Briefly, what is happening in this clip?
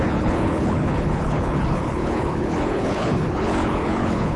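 Dirt bike engine running under load along a trail, its note wavering up and down with the throttle, heard close up from the rider's helmet.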